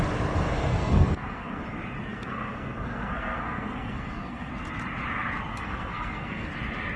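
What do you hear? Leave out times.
Gulfstream business jet's engines on landing approach, growing louder as it passes close, with a whine that slowly falls in pitch.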